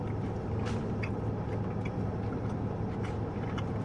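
Steady low hum of a car idling, heard inside its cabin, with a few faint clicks of a person chewing a mouthful of burrito.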